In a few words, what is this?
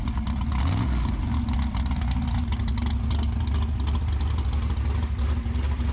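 truck engine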